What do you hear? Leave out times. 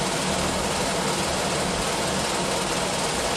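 A steady low mechanical hum that runs without a break or change in level.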